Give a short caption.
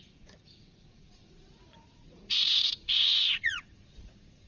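Caged sirtu songbird giving harsh, scratchy call bursts.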